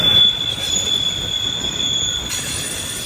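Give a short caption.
Double-stack intermodal freight cars rolling past: a steady rumble of wheels on rail, with short high-pitched wheel squeals coming and going.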